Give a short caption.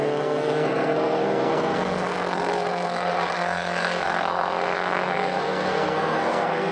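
Historic racing car engines under hard acceleration past the trackside. The engine notes climb through the gears, breaking briefly at each upshift, as several cars go by in turn.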